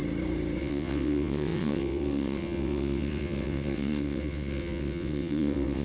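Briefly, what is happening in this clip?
KTM 990 Adventure S motorcycle's V-twin engine running under way on a dirt track. The revs rise and fall repeatedly as the throttle opens and closes.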